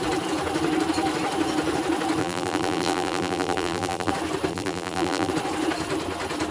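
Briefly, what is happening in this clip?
CNY portable computerized embroidery machine stitching out a design, its needle mechanism running at a steady rapid pace.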